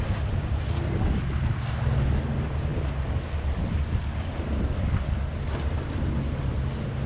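Wind buffeting the camera microphone in a steady low rumble, with lake waves washing against the breakwater rocks.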